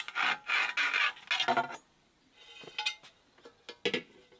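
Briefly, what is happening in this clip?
Tableware being handled on a wooden table: plates, a metal tray and cutlery knocking, clinking and scraping in irregular bursts.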